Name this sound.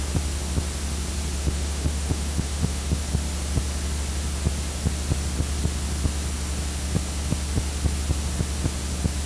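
electrical hum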